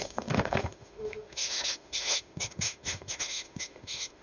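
Marker writing on a paper pad: a run of short scratchy strokes, with a louder thump a little under half a second in.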